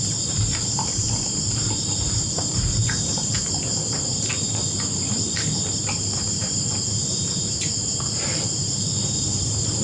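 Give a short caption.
Night chorus of insects, several kinds trilling steadily at once in high, overlapping pitches, one of them in a fast pulsing rhythm, with faint scattered small taps.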